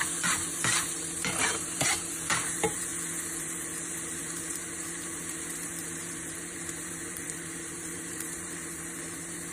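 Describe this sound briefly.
Scrambled eggs and ham sizzling in a cast-iron skillet while a metal spatula scrapes and turns them against the pan.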